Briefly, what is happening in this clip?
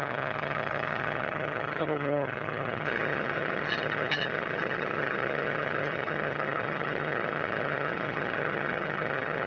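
Case tractor's diesel engine idling steadily.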